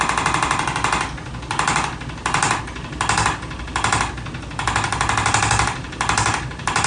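Corded handheld electric chiropractic adjusting instrument tapping rapidly against the lower back. It goes in a long run at first, then a string of short bursts about two-thirds of a second apart, then another long run a little past halfway, followed by more short bursts.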